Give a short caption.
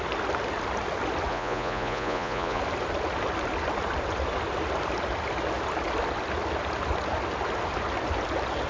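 Creek water flowing with a steady, even rush.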